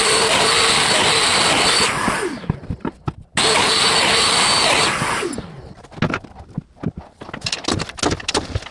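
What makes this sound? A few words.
domino joiner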